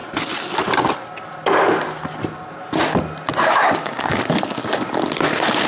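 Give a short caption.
Hands tearing open a cardboard trading-card box and crinkling its plastic shrink wrap: irregular tearing and crackling in a run of short bursts with brief pauses between them.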